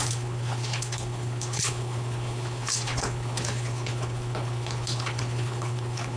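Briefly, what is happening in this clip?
Small screwdriver and loose screws clicking and tapping on a laptop's plastic bottom case as its screws are taken out: scattered light clicks at irregular intervals, over a steady low hum.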